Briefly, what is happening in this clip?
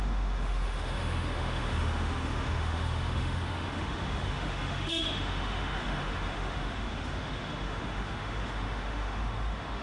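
Road traffic on a wet town street: a low rumble that swells and fades as cars pass.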